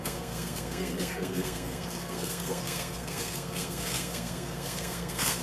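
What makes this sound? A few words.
plastic bag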